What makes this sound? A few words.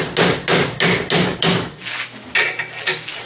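hammer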